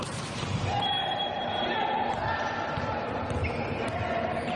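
A volleyball struck hard once near the start, a sharp smack that echoes around the gym. Players shout after the rally.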